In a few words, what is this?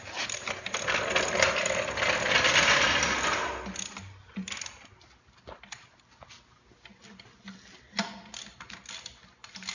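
ratchet wrench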